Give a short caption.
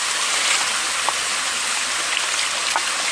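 Water from an outdoor garden tap running onto peeled potatoes on a plate.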